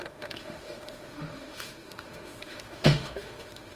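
People eating at a table: soft chewing and small scattered clicks of a spoon and fingers on plates, with one short loud knock about three seconds in.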